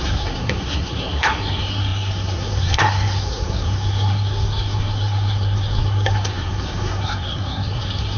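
Two sharp clicks about a second and a half apart, with a fainter one later, as pliers and a hose clamp are worked to pull the fuel line off a Briggs & Stratton V-twin's carburetor. A steady low hum runs underneath.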